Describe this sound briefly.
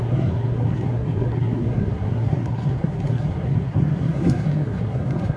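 Cabin noise of a Scania OmniLink I city bus driving along: a steady low rumble from the engine and tyres, with a faint whine that slowly drifts in pitch.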